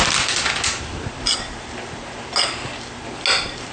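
Plastic bag of shredded cheese crinkling for about a second, then three short, sharp clicks about a second apart.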